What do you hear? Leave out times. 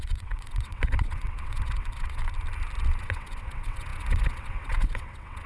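Mountain bike descending a dirt trail, heard from a helmet-mounted camera: wind buffeting the microphone, tyres rolling over dirt and rocks, and frequent knocks and rattles from the bike over bumps.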